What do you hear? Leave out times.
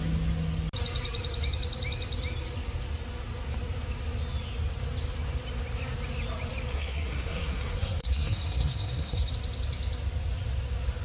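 Outdoor ambience.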